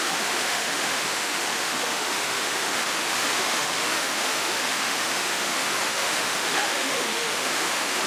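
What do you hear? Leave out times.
Water rushing steadily out of the ends of indoor pool water slides and splashing into the pool, a constant even rush.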